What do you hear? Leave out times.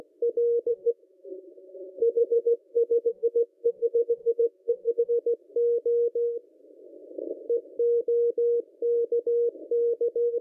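Morse code (CW) signals heard on a shortwave receiver.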